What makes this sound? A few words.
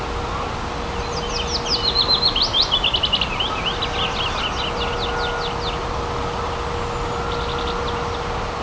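bird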